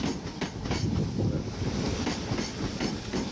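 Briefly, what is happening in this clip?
A Merseyrail electric multiple-unit train runs close past along the platform with a steady rumble, its wheels clacking over rail joints in a string of sharp clicks.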